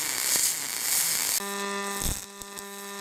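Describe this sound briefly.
Aluminum MIG welding arc from a YesWelder Firstess DP200 pulse welder. It starts as a hissing crackle.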